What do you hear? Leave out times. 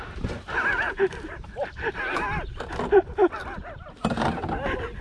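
A person's excited, wavering vocal whoops, with sharp knocks and clatter of the landing net and gear against the canoe.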